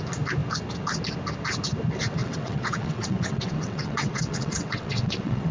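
Paintbrush stroking oil paint onto a canvas: a quick, irregular run of short, faint scratching strokes that stops about five seconds in.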